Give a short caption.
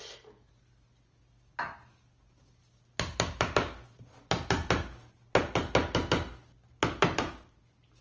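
Bloxygen preservative gas sprayed into an open can of spar varnish.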